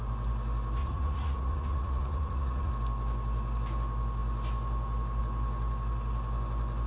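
A steady low machine hum with a constant high whine running over it. A few faint scrapes come through, from a kitchen knife spreading ricotta over pizza dough.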